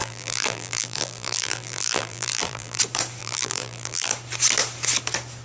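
Playing cards being dealt one by one onto four piles: a quick, irregular run of short card snaps and slides, about three a second.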